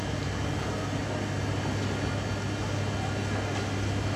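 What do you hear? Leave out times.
Omnéo Premium NOMAD electric train running: a steady rumble with a strong low hum and faint steady tones, growing slightly louder.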